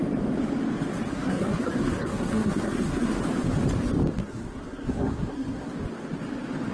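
A ride-on miniature steam railway train rolling along the track, heard from an open carriage as a steady rumble, with wind buffeting the microphone. The sound drops somewhat about halfway through.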